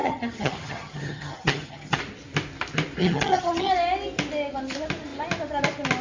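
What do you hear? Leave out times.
Kitchen knives chopping carrots on cutting boards: irregular sharp taps of the blades on the boards, under people talking.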